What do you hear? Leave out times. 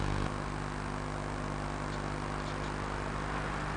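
Steady low hum with a background hiss.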